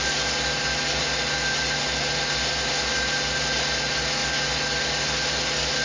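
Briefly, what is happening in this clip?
Ingersoll-Rand towable air compressor running steadily.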